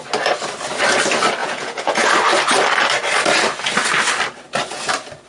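Cardboard toy box being opened and its inner cardboard tray slid out, with loose plastic playset pieces rattling and clattering inside; the handling is busiest around the middle and dies down near the end.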